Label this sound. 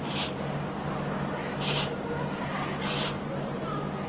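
e-cigarette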